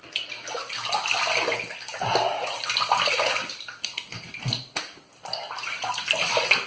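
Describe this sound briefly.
Water running and splashing at a bathroom sink as shaving lather is rinsed off the face after a wet shave.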